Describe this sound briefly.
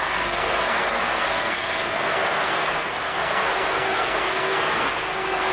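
Police water cannon truck spraying its water jet while it drives: a loud, steady rushing hiss over the truck's engine running.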